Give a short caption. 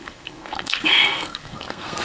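Close-miked eating of mixed noodles: chewing and small mouth clicks, with several louder noisy bursts.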